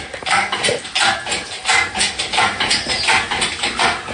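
Engine hoist being worked, a regular mechanical stroke about every 0.7 seconds.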